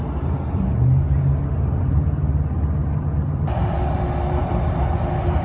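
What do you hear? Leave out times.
Road and engine noise inside a moving car's cabin at highway speed, a steady low rumble.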